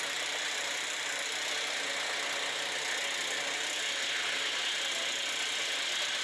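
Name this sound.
power tool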